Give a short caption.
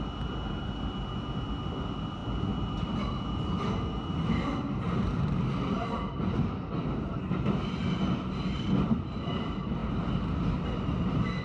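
R32 subway train running through a tunnel, heard from inside the lead car: a steady low rumble of wheels and motors.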